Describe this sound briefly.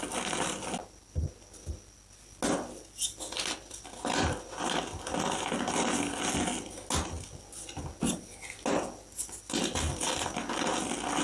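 Fingers crushing and crumbling reformed gym chalk: dry, powdery crunching broken again and again by sharp snaps as chunks break apart.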